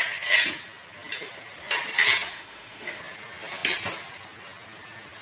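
A cat sliding down bare wooden stairs on its back, its body knocking and scraping against the step edges. There are a few separate short knocks, a second or two apart.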